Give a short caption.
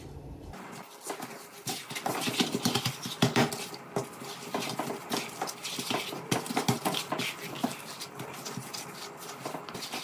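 Hands kneading soft dough on a silicone pastry mat: irregular soft pats, slaps and squishes.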